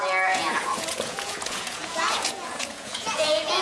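Background chatter of a group of young children and adults, several voices talking at once, strongest near the start and again about two seconds in.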